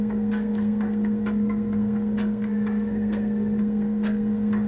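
A steady low hum runs throughout, with a fainter higher tone above it. Over it come irregular light clicks and taps as fingers press sponge-cake pieces into a plastic container.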